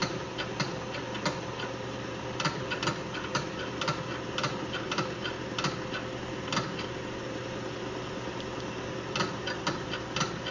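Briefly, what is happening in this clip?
Shop hydraulic press being worked to press down an automatic-transmission overdrive unit: a steady machine hum.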